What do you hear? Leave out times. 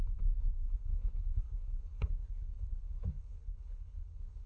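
Knocks on a small aluminium boat as a long wooden pole is worked from it: four sharp knocks.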